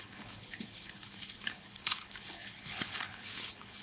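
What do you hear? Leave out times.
Dry, compressed red dirt blocks crumbled between the fingers: irregular gritty crunches and crackles, with the soft hiss of powdery soil sifting down onto a pile of loose dirt.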